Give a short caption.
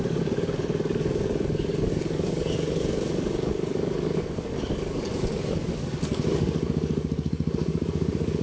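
Riding a motorcycle through city traffic: steady engine and road noise, with short car and scooter horn honks a few times.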